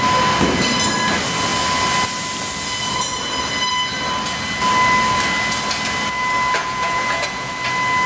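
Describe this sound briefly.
Factory machinery running with a steady high whine over a hiss, with a few louder spells of high hissing.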